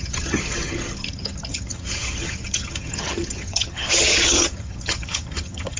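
Close-miked eating sounds: hands squishing and mixing rice with curry, with wet chewing and lip smacks in quick, irregular clicks. There is a louder wet squelch about four seconds in and another near the end.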